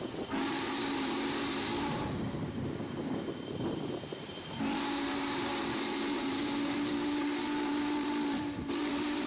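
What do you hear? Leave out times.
Norfolk and Western 611's Hancock long-bell three-chime steam whistle sounding a chord in four blasts, long, long, short, long: the grade crossing signal. A steady loud hiss of the approaching locomotive runs under it.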